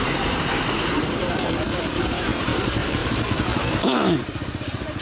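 A motorcycle goes by on the road, its engine noise building slowly over about four seconds. Then a person gives one short call that falls in pitch, the loudest sound here.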